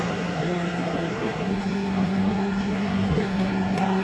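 Steady low hum over a constant rush of background noise, the hum dipping slightly in pitch near the start and rising back a little over a second in.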